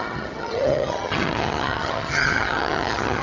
cologne, mainzer str, school ground, gymhall
in the afternoon, open gym for kids
soundmap nrw: social ambiences/ listen to the people in & outdoor topographic field recordings
mainzer strasse. school ground, 4 August 2009, ~15:00